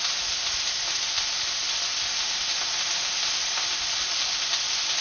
Sound effects > Objects / House appliances
Food sizzling - Distant
Kitchen cooking sound recorded in stereo.